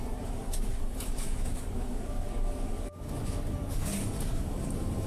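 City bus running, a steady low engine and road rumble heard from on board, with a few light rattles.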